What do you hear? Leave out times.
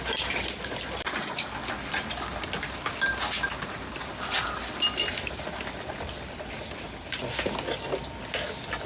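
Chopsticks and spoons clicking and clinking against porcelain bowls and the hot pot as people eat: scattered light clicks at irregular intervals.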